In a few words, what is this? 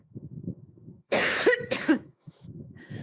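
cough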